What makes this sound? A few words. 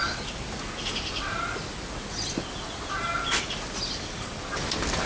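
chicken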